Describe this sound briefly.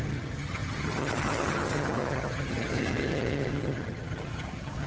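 Small sea waves breaking and washing onto the shore, each one a rush of surf that swells and fades.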